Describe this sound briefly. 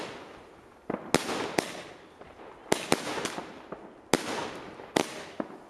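A 19-shot consumer firework cake firing peony shells.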